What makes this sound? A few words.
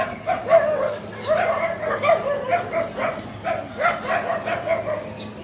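dog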